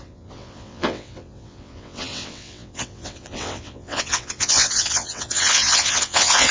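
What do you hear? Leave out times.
Packaging being handled and opened: scattered sharp clicks and rustles from a cardboard trading-card box.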